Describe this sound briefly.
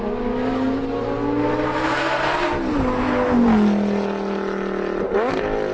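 Lamborghini Gallardo's V10 engine, breathing through a Capristo and IPE hybrid exhaust, accelerating hard towards and past the camera. Its pitch climbs.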